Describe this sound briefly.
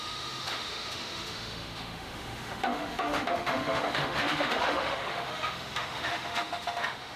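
Steel casting flasks clanking and rolling on a foundry roller conveyor over a steady machine hum.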